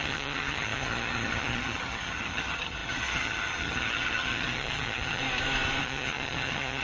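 Arctic Cat ATV engine running at a fairly steady speed while being ridden across grass. Two short low thumps come about two seconds and six and a half seconds in.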